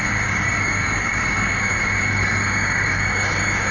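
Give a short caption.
Steady muffled hiss with a low hum and a faint high steady whine, picked up by an FPV video transmitter's microphone buried inside a foam plane's fuselage while the plane is carried.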